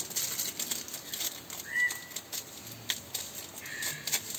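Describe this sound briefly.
Thin plastic bag crinkling and crackling as a kitten pounces on it and bites it, in many short sharp rustles.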